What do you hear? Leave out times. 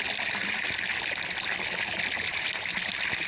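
Water pouring in a steady stream from the open end of a PVC pipe and splashing into the ditch water below, an even, unbroken splashing.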